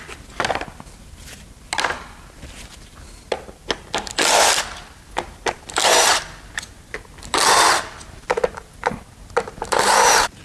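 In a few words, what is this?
power tool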